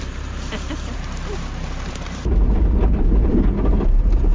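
A vehicle's engine idling with the door open. About two and a half seconds in, an abrupt change to the louder, deep rumble of the engine and tyres heard from inside the vehicle's cabin as it drives over a rough dirt track.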